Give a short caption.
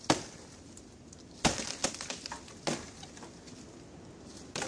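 Large chopper knife (Busse NMFBM) hacking into the wood of a fallen tree's limbs.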